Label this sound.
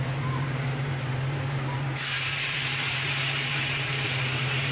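frying food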